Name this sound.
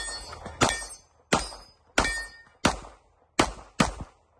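handgun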